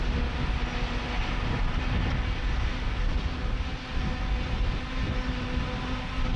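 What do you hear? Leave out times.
Claas Jaguar 940 self-propelled forage harvester working under load while chopping grass: a loud, steady machine noise with several held tones.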